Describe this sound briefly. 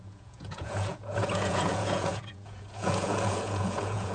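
Meat grinder running steadily with a constant hum, crunching hard ring-shaped cookies into crumbs with a rough grinding and crackling.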